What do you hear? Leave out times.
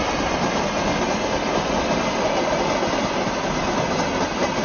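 Freight train wagons rolling past close by: a steady rumble with the clatter of wheels over the rail joints.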